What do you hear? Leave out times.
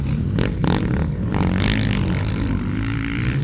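Motocross motorcycle engines running on a dirt track, their pitch rising and falling as riders work the throttle.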